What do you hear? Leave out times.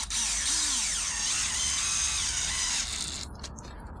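Cordless drill driving screws through an oak trim board into plugged holes in a concrete-block wall: a few short clicks first.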